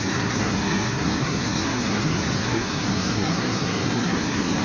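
Muddy floodwater torrent rushing, a steady dense noise with no breaks.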